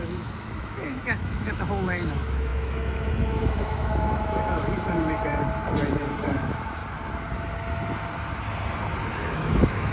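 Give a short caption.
Road traffic: cars driving past on a multi-lane road, a steady rush of tyres and engines that rises and falls as vehicles go by.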